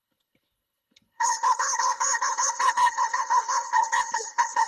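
Yellow rubber chicken toy squeezed over and over, giving a loud squawk that starts about a second in and keeps going, its pitch wavering up and down several times a second.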